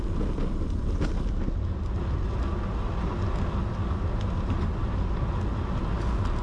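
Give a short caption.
Wind rushing over the microphone with tyre and road noise from a bicycle on a fast descent, a steady low roar.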